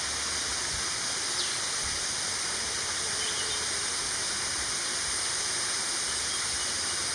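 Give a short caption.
Steady high hiss of outdoor ambience, even throughout, with a few faint ticks now and then.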